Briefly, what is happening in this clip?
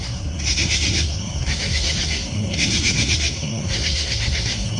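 Dusk insect chorus: a steady high cricket trill.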